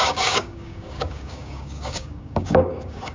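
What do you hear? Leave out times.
Sandpaper on a cork sanding block rubbed back and forth along the edge of a windsurf fin, shaping the leading-edge bevel over the repair.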